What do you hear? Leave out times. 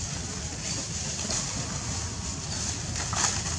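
Dry leaf litter rustling and crackling in a few short scattered bursts as young macaques move and forage on it, over a steady high hiss.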